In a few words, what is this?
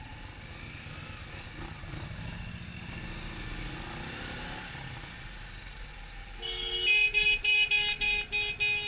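traffic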